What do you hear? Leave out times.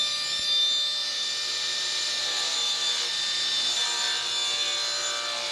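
Ridgid table saw ripping an MDF blank lengthwise: the steady whine of the spinning blade with the hiss of the cut.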